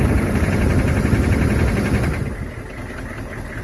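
Humvee V8 diesel engine running with a fast, even knock, which the mechanic takes for a bad belt tensioner pulley letting the serpentine belt move around. The sound gets quieter about two and a half seconds in.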